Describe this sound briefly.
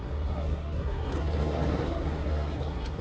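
Wind on the microphone and small waves washing against a rocky seawall: a steady low rumble under an even wash of noise.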